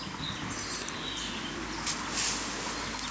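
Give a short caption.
Gloved hands pressing soil and compost around zucchini seedlings.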